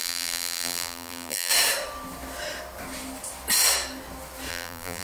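Hard exhalations from a person exercising: three sharp breaths, a couple of seconds apart, as she lifts through weighted V-sit crunches. The breathing is the effort of the exercise.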